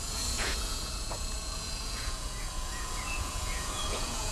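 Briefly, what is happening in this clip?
Blade 120 SR electric micro RC helicopter in flight, its motors and rotors making a high whine in several pitches that rise and fall as it manoeuvres.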